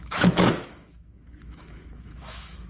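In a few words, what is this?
impact driver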